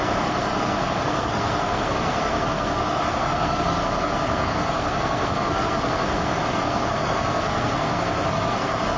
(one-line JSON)
{"title": "Flughafenstraße, Lemwerder, Germany - Old marine diesel engine", "date": "2018-01-23 19:59:00", "description": "40-year old marine diesel engine, recorded in engine room at different regimes\nVieux moteur diesel marine", "latitude": "53.16", "longitude": "8.62", "altitude": "2", "timezone": "GMT+1"}